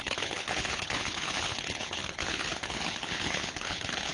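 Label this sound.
firecrackers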